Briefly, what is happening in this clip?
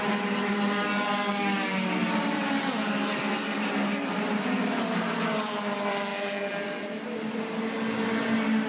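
Several 1500–1600 cc touring race cars pass at speed, several engines at once, their pitch rising and falling as they rev and change gear.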